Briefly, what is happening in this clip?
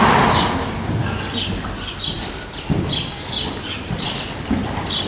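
Hoofbeats of a horse going round on the lunge in a sand arena.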